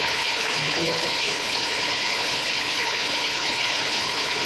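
Chicken pieces frying in hot oil in a steel pot, a steady, even sizzle.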